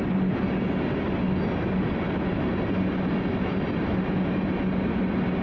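Freight train cars rolling past on the rails: a steady rumble of wheels on track with a steady low hum underneath. It fades out near the end.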